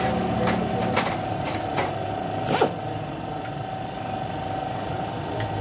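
Metal clinks and knocks as tools and parts are handled on a stripped-down Suzuki Every engine, the loudest a sharp clank a little under three seconds in, over a steady mechanical hum.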